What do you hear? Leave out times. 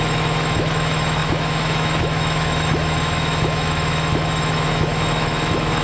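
Piper PA-28's piston engine and propeller droning steadily in flight, heard inside the cockpit.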